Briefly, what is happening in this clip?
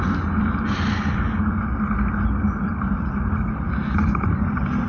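A vehicle engine running at a steady speed while riding, with a constant hiss of wind or road noise.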